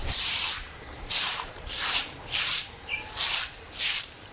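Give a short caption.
Stick broom of thin palm-leaf ribs sweeping shallow floodwater across a concrete floor.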